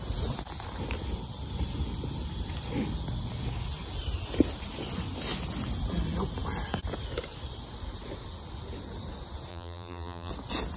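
Steady high-pitched chirring of crickets in the background over a low rumble, with one short click about four seconds in.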